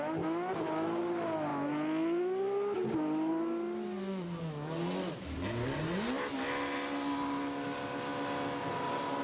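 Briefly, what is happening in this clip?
Rally cars driven hard on a tarmac stage, several in turn: engines rev high, drop back at gear changes and lift-offs, and climb again, over and over.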